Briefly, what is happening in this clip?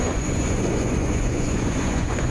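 A hexacopter's six rotors running steadily in flight, heard close up through a keychain camera mounted on the frame, with a thin high whine over the hum.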